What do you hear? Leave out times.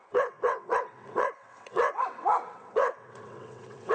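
Hunting dog barking repeatedly, about fourteen sharp barks in uneven runs.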